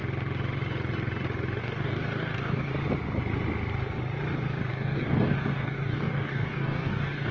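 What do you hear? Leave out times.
Motorcycle engine running steadily while riding a rough gravel track, with wind buffeting the microphone.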